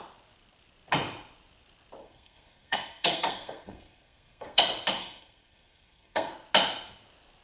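A series of sharp metallic knocks and clunks, about ten, several in quick pairs, as the front strut and sway bar end link are worked into place by hand during reassembly.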